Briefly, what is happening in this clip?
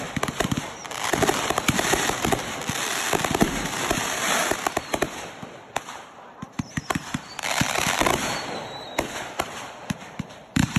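Consumer aerial fireworks going off in rapid succession: a dense run of launches, bangs and crackling, broken by a few brief lulls.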